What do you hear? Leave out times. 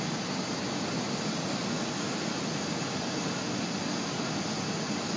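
Steady airport-ramp aircraft noise.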